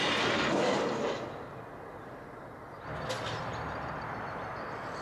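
A sudden scraping clatter that fades over about a second and a half: a KTM Cento 11 Plus e-bike and its rider sliding out on a frozen wooden deck. It is followed by a quiet steady outdoor hiss with a single click about three seconds in.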